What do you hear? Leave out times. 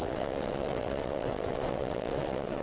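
Steady, loud wind noise from airflow rushing over a microphone mounted on a hang glider's wing in flight.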